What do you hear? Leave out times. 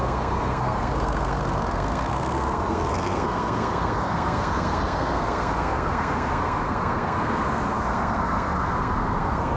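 Car driving along a road: steady engine and tyre noise.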